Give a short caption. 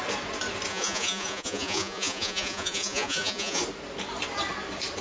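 Chopsticks clicking and tapping against plates and bowls during a meal of boiled dumplings, with the sounds of two people eating.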